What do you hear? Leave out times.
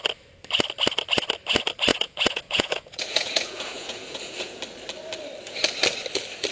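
Airsoft guns firing long full-auto bursts, a fast dense rattle broken by short pauses.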